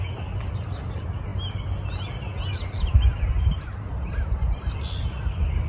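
Small birds chirping in many short, quick calls over a low steady rumble.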